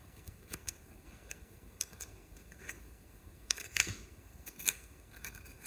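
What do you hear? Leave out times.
Pressed powder eyeshadow being scraped and broken out of its compact pan with a small tool, the crumbled powder and chunks falling into a glass dish.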